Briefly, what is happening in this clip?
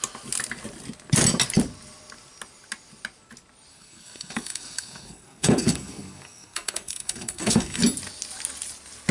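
Cordless drill-driver backing screws out of a Hilti TE706 demolition hammer's housing.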